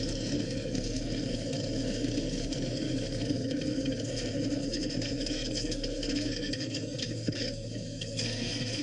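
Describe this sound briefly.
GM 602 crate small-block V8 of an IMCA Sport Modified running steadily at low speed, heard from inside the cockpit, with no revving.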